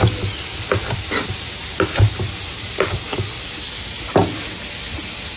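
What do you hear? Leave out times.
Kitchen knife chopping cooked chuck eye steak into bite-sized cubes on a cutting board.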